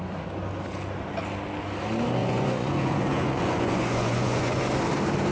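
Outboard motor on a small inflatable tender speeding up, its pitch rising about one and a half seconds in and then holding steady and louder as the boat gets on plane, with water rushing along the hull.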